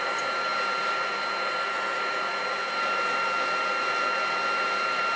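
Wood lathe spinning a 400-grit sanding disc on a pad in a drill chuck, held against the inside of a wooden bowl to sand it: a steady hiss with a steady whine, mixed with the steady rush of a dust extractor.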